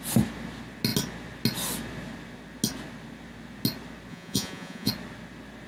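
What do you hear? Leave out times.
Computer mouse button clicking.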